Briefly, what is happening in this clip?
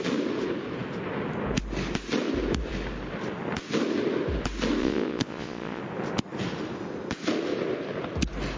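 Consumer firework battery (Funke 'Funkenweiden' cake) firing in sequence.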